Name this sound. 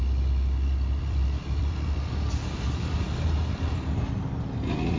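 truck engine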